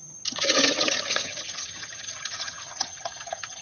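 Liquid noni-fruit organic fertiliser poured from a plastic jerrycan into a plastic dipper. The splashing starts suddenly about half a second in, is strongest for the first second, then dwindles as the pour thins.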